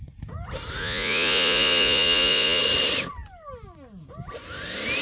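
120mm electric ducted fan of an HSD Jets F-86 model jet spooling up to full throttle with a rising whine and a rush of air, holding a high steady whine for about two seconds, winding down, then spooling up again near the end. This is a static run-up with the wheel brakes fully engaged, testing whether they hold the jet.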